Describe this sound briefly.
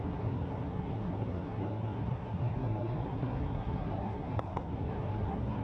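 Steady outdoor background noise, a rumbling hiss heaviest in the low end.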